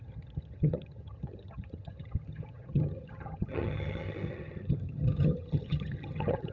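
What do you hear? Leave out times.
Underwater ambience: water surging and bubbling, swelling and fading several times, with scattered sharp clicks and knocks.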